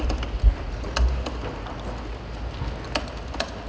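Computer keyboard being typed on slowly, a sparse, irregular run of key clicks, with a low bump about half a second in.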